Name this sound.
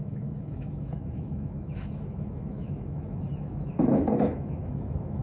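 metal tools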